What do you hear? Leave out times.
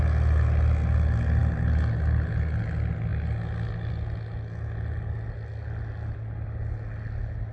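A light propeller airplane droning past the runway.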